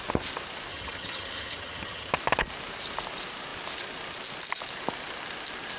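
Shiny metallic ribbon streamers rustling and crinkling as they are shaken and batted by a kitten, with a few sharp taps and clicks; the loudest cluster of clicks comes a little before the middle.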